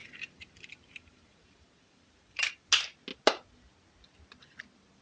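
Egg being cracked against the rim of a ceramic bowl: three sharp cracks close together about two and a half seconds in, with a few light ticks of shell handling around them.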